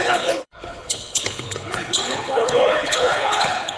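Basketball bouncing on a hardwood court during live play in a hall with no crowd, with players' voices calling out. The sound drops out for a moment under a second in.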